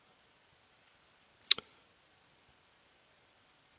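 A single computer mouse click, a sharp press followed at once by a fainter release, a little under two seconds in; otherwise near silence.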